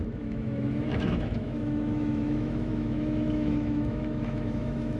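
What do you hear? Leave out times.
Bobcat E35 compact excavator's diesel engine running steadily under hydraulic load as it digs dirt, its pitch dipping and recovering as the arm and bucket work.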